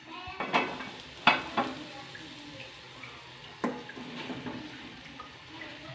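A few sharp metal clanks of the pot lid and aluminium pot about a half to one and a half seconds in, then a wooden spoon stirring cauliflower curry in the pot over a light sizzle, with a knock against the pot about three and a half seconds in.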